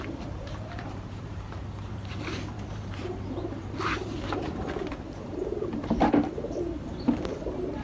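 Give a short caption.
A flock of domestic pigeons cooing continuously, many birds overlapping in a steady warbling murmur.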